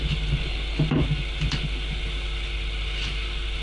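Steady low electrical hum with a faint click from small metal parts as a rectifier pack is worked onto an alternator stator's terminals.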